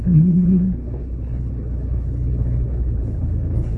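Steady low rumble of a car driving slowly, heard from inside the cabin. Near the start a person hums or sings one short wavering note.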